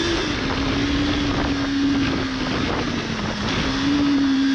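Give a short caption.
Motorcycle engine running under a changing throttle on a winding road.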